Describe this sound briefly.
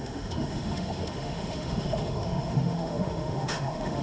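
Water heard underwater on a dive: a steady rushing noise with occasional sharp clicks and short low rumbles.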